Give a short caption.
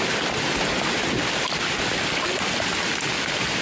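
Light rain falling on a lake surface.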